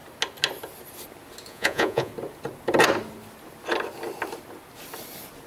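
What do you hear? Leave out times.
Irregular metal clinks and knocks as a steel angle-iron tab and the lower shock bolt are worked into the lower control arm's shock mount by hand.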